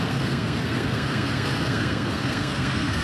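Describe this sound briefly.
Class 66 diesel-electric locomotive's two-stroke EMD V12 running under load as it hauls a freight train past.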